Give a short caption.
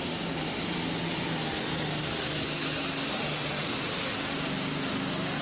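Diesel super stock pulling tractor, a turbocharged Case IH, running flat out under load as it drags a weight-transfer sled. It makes a loud, steady engine sound with a dense high-pitched hiss over it.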